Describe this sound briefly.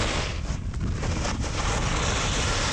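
Wind buffeting an action camera's microphone while riding fast downhill.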